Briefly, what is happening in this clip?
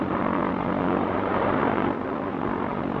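Tractor engines rumbling steadily as they work a ploughed field, a low even drone with many overtones and no change in pace.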